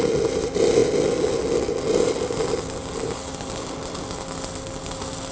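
Crackling of a 6010 stick-welding arc laying a weld on steel pipe, the rod stepped in and out to keep the keyhole small. It dips briefly about half a second in and grows quieter about two and a half seconds in.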